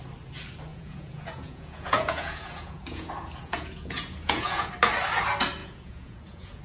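Metal spatula scraping and clanking against a metal wok as a sauce is stirred: a run of quick scrapes starting about two seconds in, the longest and loudest near the end, then it stops.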